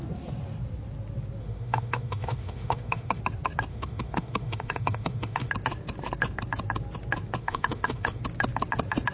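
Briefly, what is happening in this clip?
Wooden pestle pounding in a wooden mortar, crushing green chilies and ginger.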